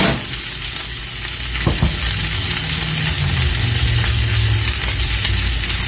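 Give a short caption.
Hominy and sour cream sizzling with a steady hiss in a hot cast-iron skillet as a wooden spoon stirs them.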